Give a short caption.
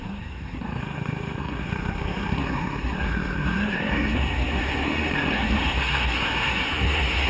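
Dirt bike engine running under way, its revs rising and falling as the throttle and gears change, with wind buffeting the microphone.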